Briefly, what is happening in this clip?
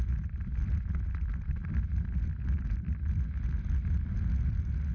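Wind rushing over the microphone of a camera worn by a snowboarder on a fast run, mixed with the board scraping and hissing over packed snow. The rush dips and swells again a couple of times.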